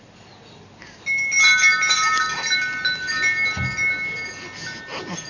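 Small metal chimes struck and ringing at several high pitches. The ringing starts suddenly about a second in, is struck again a few times, and slowly dies away.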